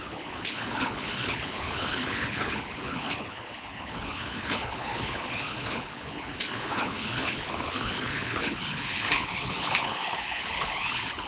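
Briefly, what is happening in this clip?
F1 slot car lapping a plastic slot-car track: its small electric motor whines, rising and falling in pitch as it speeds up and slows for the corners, over a steady rattle of the car running in the slot.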